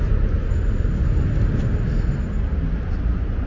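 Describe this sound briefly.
City street traffic: a steady low rumble.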